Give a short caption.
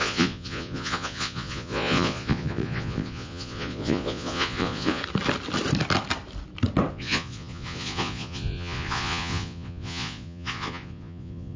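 Plastic wrapping and packing tape torn and crumpled by hand as a parcel is unwrapped.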